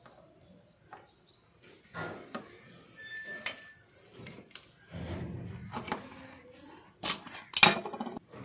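Small clicks, taps and rustles of a mobile phone charger's circuit board, cable and plastic case being handled and fitted together, with a few sharper clicks about seven to eight seconds in.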